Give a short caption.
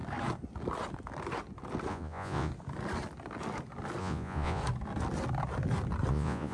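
Footsteps crunching in fresh snow on a wooden boardwalk at a steady walking pace, with a steady low rumble underneath.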